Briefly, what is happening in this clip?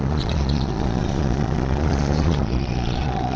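Racing kart engine running at speed, its pitch dropping into the corners and climbing again on the straights, over a dense, loud low rumble.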